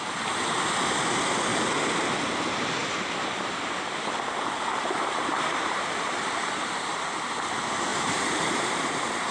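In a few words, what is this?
ocean waves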